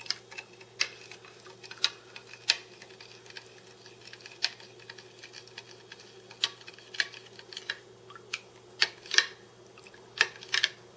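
Metal spoon clinking against the sides of a glass Pyrex measuring cup while stirring salt into water to dissolve it, with irregular sharp clinks every second or so over a faint steady hum.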